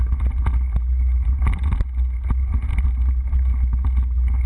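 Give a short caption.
Mountain bike riding a dirt singletrack, heard through a camera mounted on the bike or rider: a steady low rumble of tyres on dirt and wind on the microphone, with frequent small rattles and knocks from bumps in the trail.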